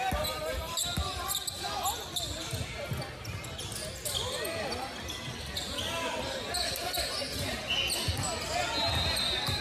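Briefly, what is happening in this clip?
Basketball game in a gym: a ball bouncing on a hardwood court and sneakers squeaking briefly several times, under indistinct voices in a large echoing hall.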